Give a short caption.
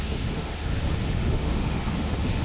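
Wind rushing over a microphone held out of a moving passenger train's window, over the steady rumble of the train running on the rails.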